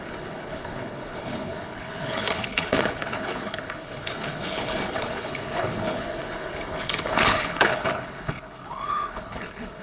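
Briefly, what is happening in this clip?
Skateboards rolling on concrete, with scattered sharp clacks of boards popping and landing. The loudest clacks come late on.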